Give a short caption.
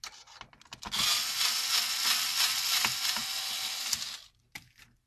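Electric screwdriver backing out the spring-loaded screws that hold the CPU fan and heatsink.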